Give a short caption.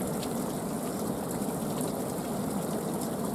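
Water trickling and dripping from icicles over rock at a partly frozen spring: a steady trickle with many small drip ticks.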